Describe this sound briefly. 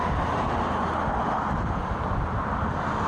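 Road traffic noise: a steady low rumble of engines with a rushing hiss over it.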